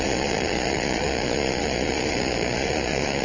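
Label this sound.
diesel locomotive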